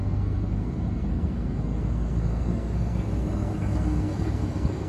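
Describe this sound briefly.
Heavy diesel trucks labouring up a steep hairpin climb.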